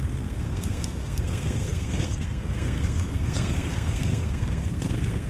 dozens of sparrows fluttering on fence, in the bushes, around birdseed, at one of the many little sanctuaries at tempelhof